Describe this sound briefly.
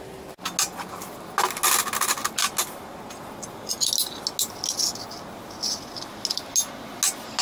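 Metal parts handled on a wooden workbench: scattered clinks, taps and rattles.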